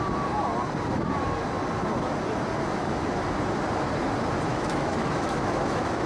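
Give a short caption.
Steady low background din.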